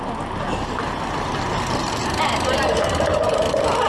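Steady wind and tyre-rolling noise on a camera carried by a rider on a fat-tyre e-bike, with a couple of small clicks. Indistinct voices come in during the second half.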